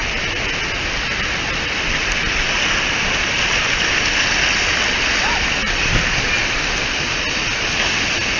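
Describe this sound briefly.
Creek water rushing over rocky rapids, a steady rush as a tube rides down the creek.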